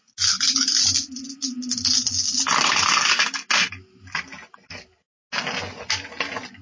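Glass marbles and plastic toys being handled: irregular rattling, scraping and rustling in short stretches, loudest a little past the middle.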